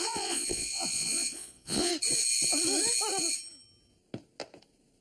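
Doorbell ringing in two long rings, the second starting about one and a half seconds in and stopping near the middle, over a wavering, sliding voice-like sound. A few light clicks and a dull thump follow near the end.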